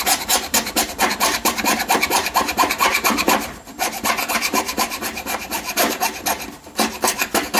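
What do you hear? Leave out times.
White solder mask being scraped off an aluminium-base metal clad PCB to expose the dielectric layer: quick repeated rasping strokes with short breaks now and then.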